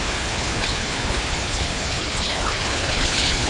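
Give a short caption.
Steady hiss of ambient noise, like rain or running water, with a few short high chirps here and there.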